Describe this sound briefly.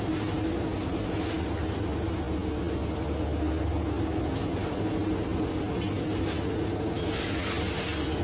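Scallop dredger's engine running with a steady drone and hum.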